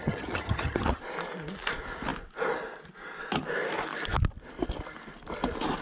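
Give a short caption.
Bicycle rolling over a rough dirt trail.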